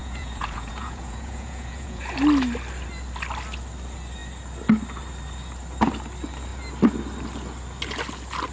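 Muddy water sloshing and splashing as a person wades and scoops in a shallow ditch. Two sharp knocks about four and a half and six and a half seconds in are the loudest sounds.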